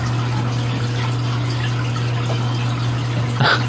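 Turtle-tank filter running: a steady low hum with faint trickling water. A single brief sharp sound stands out near the end.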